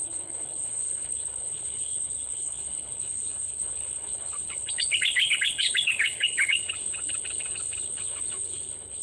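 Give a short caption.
Bulbul singing short bursts of quick, chattering notes several times, with long gaps between them. A steady high insect drone continues underneath.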